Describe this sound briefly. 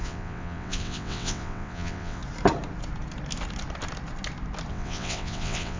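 A vacuum-sealed plastic bag holding a tuna steak being torn open and pulled apart by hand: a run of irregular crinkles, crackles and tearing sounds.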